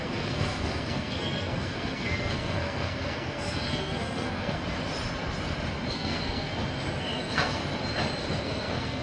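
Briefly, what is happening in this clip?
KiwiRail train passing, its steel wheels rumbling steadily along the rails.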